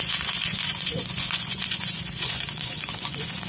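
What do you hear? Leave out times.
Tilapia on a banana leaf sizzling in an oiled grill pan over a portable gas stove: a steady high crackle with many small quick pops.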